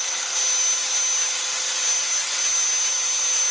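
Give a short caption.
Handheld rotary die grinder with a pointed burr bit running and grinding into wood: a steady high-pitched motor whine whose pitch dips slightly now and then as the burr bites into the wood.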